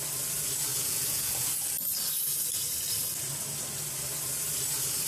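Beef karahi frying in a steel karahi (wok), a steady sizzle now that the liquid has cooked off, while a spatula stirs the meat and green chillies, with a few scrapes against the pan about two seconds in.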